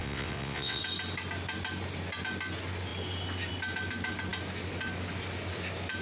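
Steel spatulas clinking and scraping on a large iron tawa, with repeated sharp clicks and short metallic rings, over the hiss of butter chicken pieces sizzling on the griddle and a steady low hum.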